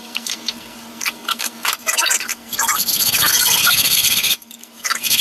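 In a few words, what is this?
hacksaw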